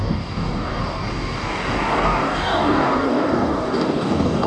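Wind rushing over the microphone while riding a bicycle, with a motor vehicle passing close by: its engine and tyre noise swells about two seconds in and falls in pitch as it goes.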